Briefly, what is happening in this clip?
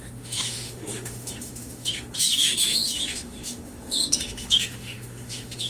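A group of budgerigars chattering continuously in quick, high, irregular chirps and warbles, with flutters of wing flapping.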